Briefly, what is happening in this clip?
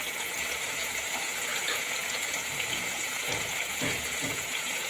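Brinjal bharta sizzling gently in oil in a pot: a steady faint hiss.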